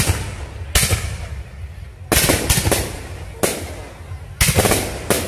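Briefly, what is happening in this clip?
Fireworks display: aerial shells bursting in rapid, overlapping bangs and crackles.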